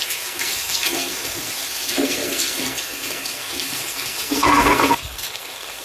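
Chicken karahi sizzling in a steel karahi on the stove: a steady soft hiss, with a brief louder sound about four and a half seconds in.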